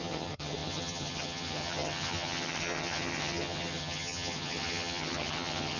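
Seaside outdoor ambience: a steady low hum under a light haze of wind and water noise, with a brief dropout a little under half a second in.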